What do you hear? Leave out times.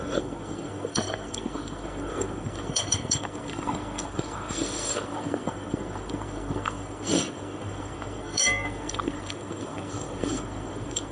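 Close-miked eating: chewing of meatballs, with a metal spoon and fork clinking against the bowl several times.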